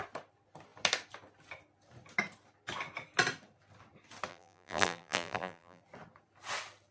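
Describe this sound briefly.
Plastic snack packet rustling and crinkling as it is handled, in irregular sharp crackles.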